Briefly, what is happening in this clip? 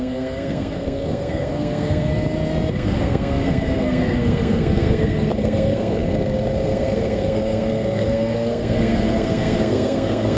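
Single-cylinder Rotax two-stroke kart engine heard on board, its pitch rising and falling again and again as it revs out and drops back through the laps.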